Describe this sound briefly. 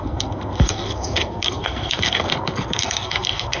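Handling noise from a camera being moved and repositioned: scattered, irregular clicks and knocks with some rustling.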